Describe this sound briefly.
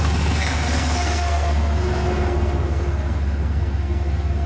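Metro-North commuter train of Shoreliner coaches passing close by at a station platform.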